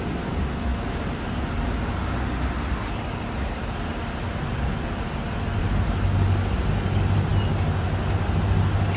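A minivan driving across a railroad crossing past the microphone: steady road and engine noise that gets louder with a low rumble about five and a half seconds in.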